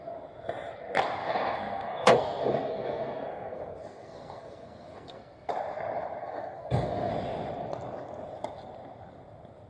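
Ice hockey play on an indoor rink: about five sharp cracks of sticks and puck, the loudest about two seconds in, each echoing through the arena over a steady rink din.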